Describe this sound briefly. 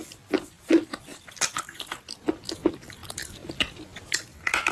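Close-up biting and chewing of baked clay pot pieces: rapid, sharp, dry crunches that come in clusters, with short pauses between mouthfuls.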